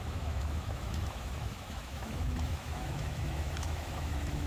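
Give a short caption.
Fountain and water channel running steadily, a continuous splashing hiss, with faint scattered clicks over it.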